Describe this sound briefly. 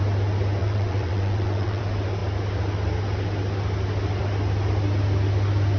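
Spray booth ventilation fans running: a steady low hum under an even rush of air.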